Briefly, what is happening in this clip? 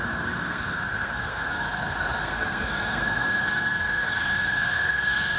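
Airbrush spraying paint with a steady hiss of compressed air.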